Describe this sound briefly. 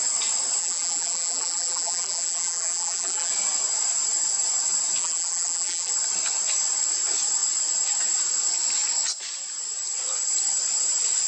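Steady, high-pitched insect chorus.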